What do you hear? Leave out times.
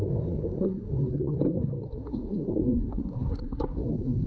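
Muffled underwater noise from a camera held below the sea surface: low water rushing and gurgling with scattered small clicks.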